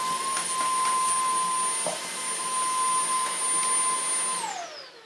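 Upright vacuum cleaner running with a steady whine, then switched off near the end, its motor winding down in a falling whine.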